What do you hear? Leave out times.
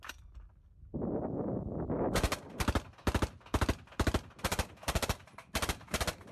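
Suppressed 5.56 AR-type rifle with a 10.3-inch barrel firing M193 ammunition through a Thunder Beast suppressor.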